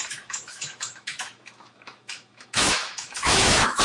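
A string of light clicks, then about two and a half seconds in a sudden loud pop as a clear plastic airsoft rifle fires a BB, followed by a second of loud noise.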